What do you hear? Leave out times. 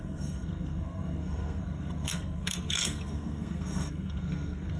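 Small metal clicks and taps as propeller blade bolts are handled and fitted into a composite propeller hub by hand.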